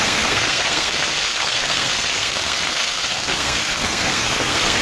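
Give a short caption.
Potato pieces sizzling steadily as they fry in hot mustard oil in an iron kadhai.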